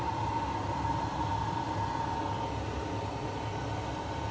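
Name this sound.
gas burner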